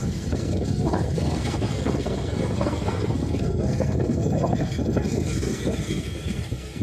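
Wind buffeting the microphone of a vehicle moving along a road, with the vehicle's running noise underneath; it eases briefly near the end.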